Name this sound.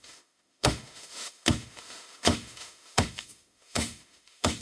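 wood chopping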